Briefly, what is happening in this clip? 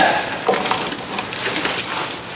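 A few scattered sharp clicks and knocks of hand tools being handled against metal parts, with pauses between them.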